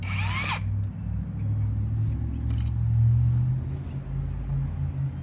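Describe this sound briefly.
Power tool running steadily with a low hum while working on a tree stump.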